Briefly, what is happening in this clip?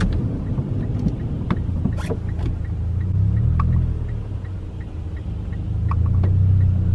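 Mitsubishi Lancer's four-cylinder engine heard from inside the cabin as the car is driven. The engine note climbs in several pulls, each breaking off and dropping as it changes gear.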